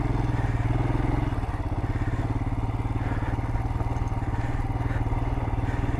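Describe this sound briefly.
Motorcycle engine running under load as the bike is ridden through deep sand and over rocks.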